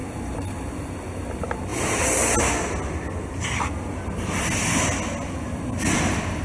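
Three short hissing bursts, each about half a second long, about two seconds apart, over a steady low hum.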